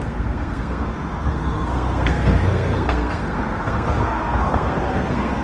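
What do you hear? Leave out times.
Road traffic.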